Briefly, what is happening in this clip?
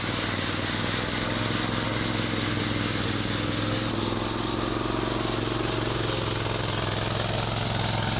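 Avant 225 compact loader's engine running steadily under a loud hiss from its front rotary sweeper brush scrubbing asphalt.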